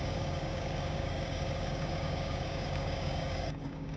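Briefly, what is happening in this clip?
Rollback tow truck's engine idling with a steady hum.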